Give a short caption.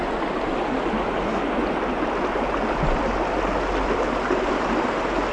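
Steady rush of a trout stream's flowing water.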